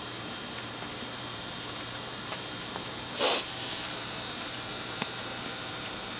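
Steady low background hiss with a faint hum, and one short burst of noise about three and a half seconds in, with a few faint clicks around it.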